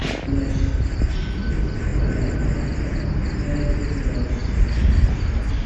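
Crickets chirping, a faint pulsing trill, over a low rumble.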